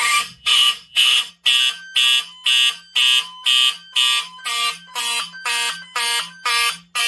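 Wheelock and Simplex fire alarm horn strobes sounding together in alarm, a loud pulsing horn tone about twice a second, set off by a magnet-tested Silent Knight photoelectric smoke detector.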